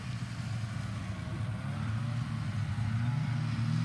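A snowmobile engine running as the sled draws closer, growing louder, with its pitch rising a little about three seconds in.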